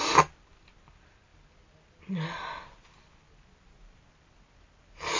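A woman's breathing: a sharp breath just after the start, a soft sigh with a little voice in it about two and a half seconds in, and another quick breath near the end.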